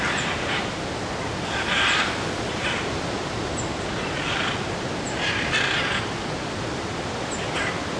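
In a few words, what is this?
macaw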